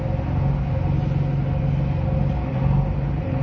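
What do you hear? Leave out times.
Diesel engine of a JCB backhoe loader running under load as it digs crushed stone with its rear bucket.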